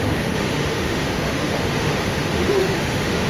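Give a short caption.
The Radovna river rushing over rapids and small cascades, a steady noise of running water.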